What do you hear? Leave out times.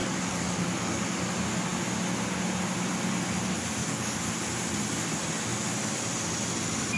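CNC laser cutting machine running steadily as it cuts a sheet: a constant hum and rush of air from its fan and air assist.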